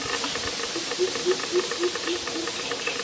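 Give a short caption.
Dry leaf litter rustling and crackling under a walking macaque, over a steady high hiss.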